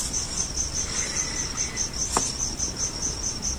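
A cricket chirping faintly, a steady run of rapid, evenly spaced high chirps, with one faint tick about two seconds in.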